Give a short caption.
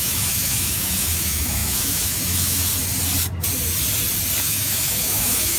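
Compressed-air paint spray gun hissing steadily as it sprays hyper chrome paint, with one momentary break late on.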